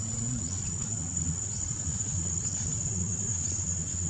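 Insects in the forest keep up one steady, high-pitched drone, with faint short rising chirps about once a second, over a low steady rumble.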